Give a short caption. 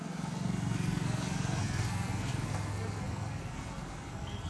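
Small camera drone's propellers buzzing close by.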